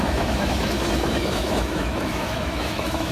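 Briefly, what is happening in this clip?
Freight train of loaded flatcars rolling past: a steady rumble and rattle of steel wheels on the rails.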